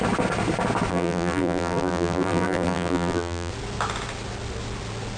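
Hookah bubbling: water gurgling in the base as a draw is pulled through the hose, in a rapid irregular run that stops about three and a half seconds in. A single faint click follows about a second later.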